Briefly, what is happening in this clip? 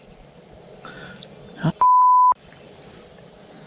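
Steady, high-pitched chorus of insects.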